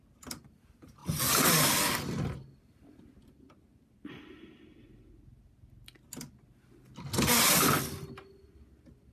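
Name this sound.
knitting machine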